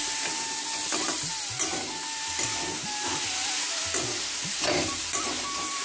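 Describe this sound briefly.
Potato and vegetable pieces frying in oil in a steel kadai, sizzling steadily, while a metal spatula stirs them, scraping and clicking against the pan.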